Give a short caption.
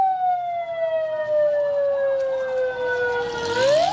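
Patrol vehicle siren wailing: one tone glides slowly down.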